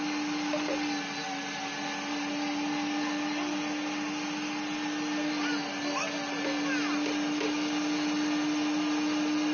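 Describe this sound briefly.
Steady whirring hum of an electric motor, with a few light clicks of cookie pieces being handled in a bowl.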